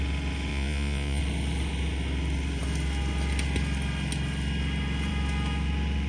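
Tractor engine running steadily, a low even hum, as it pulls a large tyre up the bank out of the stream.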